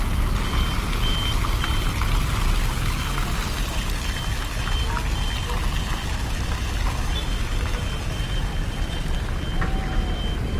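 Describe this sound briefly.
City street ambience with a steady low traffic rumble.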